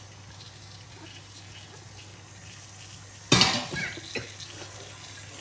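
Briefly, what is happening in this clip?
Rice boiling in a pot of water, a steady low bubbling hiss.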